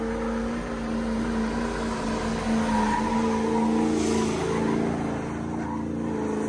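Pickup truck doing a burnout: the engine is held at high revs in a steady note while the rear tires spin and squeal, a little louder about two and a half seconds in.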